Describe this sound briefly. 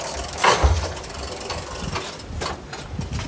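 A few sharp mechanical clicks and knocks.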